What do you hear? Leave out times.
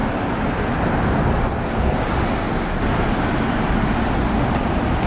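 Road traffic noise.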